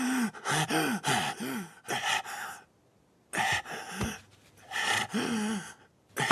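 A man gasping and groaning in pain: quick ragged breaths with short voiced moans that rise and fall in pitch, coming in rapid bursts, with a brief silent pause a little past halfway.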